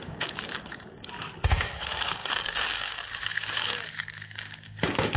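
Aerial fireworks going off: a shell bursts with a bang a little under two seconds in, with crackling between, and two more bangs come close together near the end.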